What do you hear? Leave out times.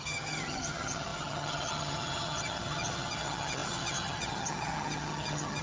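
Small birds chirping: many short, high calls repeating throughout.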